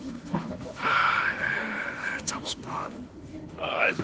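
A man's breathy laugh: a long airy exhale about a second in, followed by a few short clicks and breaths.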